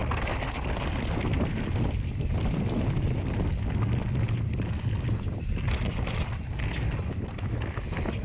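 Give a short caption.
Wind buffeting the microphone over the rumble, knocks and rattles of a mountain bike's tyres, suspension and drivetrain running fast over rocky singletrack.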